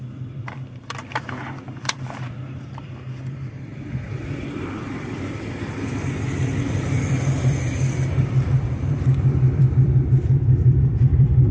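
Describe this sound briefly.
A 1986 Chevrolet Caprice Classic's engine idling steadily.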